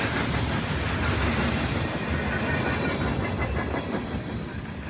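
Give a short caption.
Freight train cars rolling past close by in a steady rumble, the wheels clattering over the rail joints. Faint squealing tones rise and fade now and then.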